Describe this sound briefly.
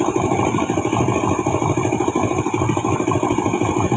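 An engine idling steadily with a fast, even beat.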